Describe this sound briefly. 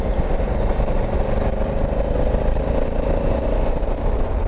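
Honda Africa Twin 1100's parallel-twin engine running steadily at road speed, with steady wind and road noise from riding.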